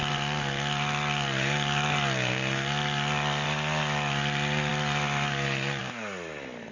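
Petrol two-stroke chainsaw running at full throttle, cutting through a frozen reindeer carcass, its note dipping slightly under load about two seconds in. Near the end the engine revs fall away as the throttle is released.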